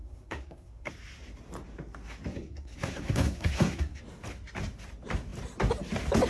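A long cardboard box rustling, scraping and bumping as two people crawl along a carpeted floor inside it. The noise is irregular rustles and knocks, sparse at first and denser and louder from about two and a half seconds in.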